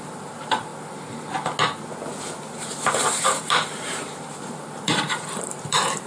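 Cutlery clinking against a dish several times, short separate clinks spread a second or so apart, as food is picked up from the plate.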